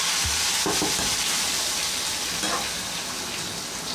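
Hot oil tempering (baghar) of mustard and cumin seeds, garlic, curry leaves and dry red chillies sizzling on a pot of cooked masoor dal just after being poured in, fading steadily. A few light clicks.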